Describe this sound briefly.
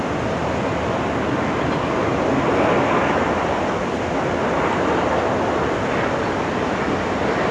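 Airbus A350-900 on final approach, its Rolls-Royce Trent XWB engines a steady jet rush that grows slowly louder as the aircraft nears, with wind on the microphone.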